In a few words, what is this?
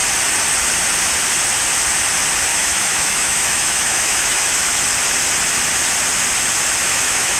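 waterfall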